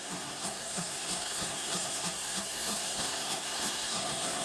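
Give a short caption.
Steam locomotive hissing loudly.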